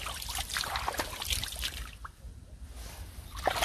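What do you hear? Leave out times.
Rottweiler puppy lapping and splashing water at the edge of a muddy ditch.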